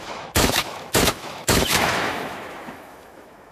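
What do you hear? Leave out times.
Gunfire: a few single shots with ringing tails.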